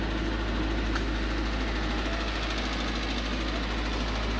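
A 50 kVA diesel generator set in a soundproof canopy running at a steady speed, a constant low hum with engine noise over it.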